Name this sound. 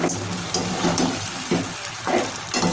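frying food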